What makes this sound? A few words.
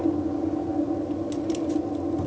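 glass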